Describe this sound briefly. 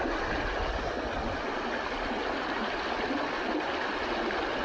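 Brook water running steadily, an even rushing sound with an uneven low rumble underneath.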